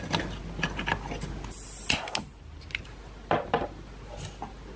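Light metal clinks and taps as a homemade tin-can alcohol stove and its burner are handled inside the can stand. About two seconds in comes a short hiss ending in a sharp click, and about a second and a half later two more sharp clicks close together.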